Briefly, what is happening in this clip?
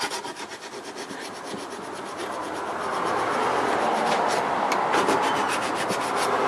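A coarse diamond hone scraping back and forth along a steel lopper blade to sharpen it, a rasping rub.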